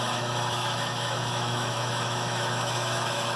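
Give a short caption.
Hi-Fold bifold door's drive motor running with a steady hum while the door lowers.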